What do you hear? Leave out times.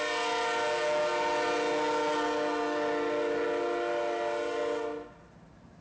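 Air horn of a CSX GE C40-8W diesel locomotive sounding for a grade crossing.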